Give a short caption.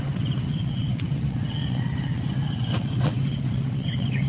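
Insects chirping in a steady, rapid pulse over a steady low hum, with scattered rustles and snaps of dry rice stalks being gathered by hand.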